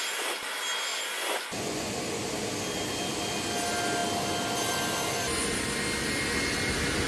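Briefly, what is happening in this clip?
King Industrial radial arm saw running with a steady whine.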